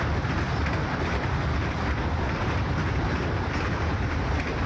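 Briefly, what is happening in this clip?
Norfolk Southern freight train's autorack cars rolling past on the rails: a loud, steady rumble and rattle of wheels.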